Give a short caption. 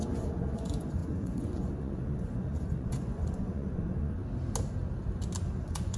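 Light plastic clicks and taps of a motor oil bottle and funnel being handled while oil is poured into the engine, over a steady low rumble.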